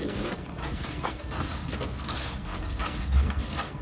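Hand milking a cow: quick, uneven squirts of milk into a pail, with faint voices in the background.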